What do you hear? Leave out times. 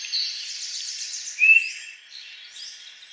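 Songbirds singing.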